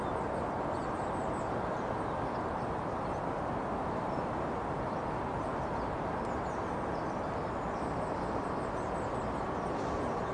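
Steady outdoor background noise with no change in loudness, with small birds chirping faintly now and then.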